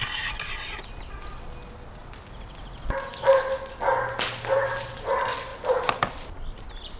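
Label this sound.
dog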